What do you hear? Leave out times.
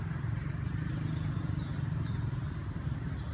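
A steady low rumble of outdoor background noise, with faint high chirps scattered through it.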